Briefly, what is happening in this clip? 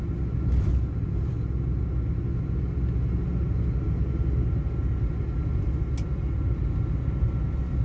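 Car driving on an unsealed dirt road, heard from inside the cabin: a steady low rumble of engine and tyres, with a couple of faint clicks.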